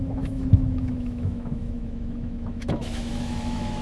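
A vehicle's engine idles with a steady low hum. Near the end there is a click, then the whine of the electric window motor lowering the rain-spotted side window, and the hiss from outside grows louder as the glass opens.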